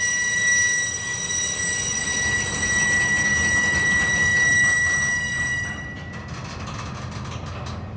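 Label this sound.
freight train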